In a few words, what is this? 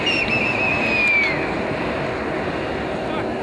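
crowd ambience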